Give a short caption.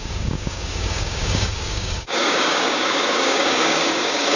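Land Rover 4x4s driving through deep muddy puddles: engines running and water splashing and sloshing around the wheels. The sound changes abruptly a few times as the footage cuts from one run to the next.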